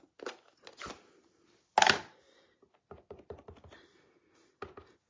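Clicks and knocks from handling a clear stamp, its plastic packaging and an acrylic stamp block on a craft mat. A few sharp knocks, the loudest about one and a half seconds in, then a run of light, quick taps a little over two and a half seconds in.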